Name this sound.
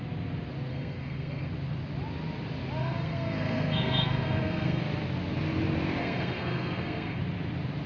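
cat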